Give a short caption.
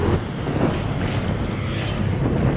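Motorcycle engine running under way on the road, its level rising and falling with the throttle.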